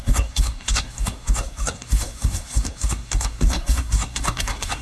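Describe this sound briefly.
Two-part grey filler being mixed with a wooden stick on a metal spreader plate, a run of quick rhythmic scraping strokes.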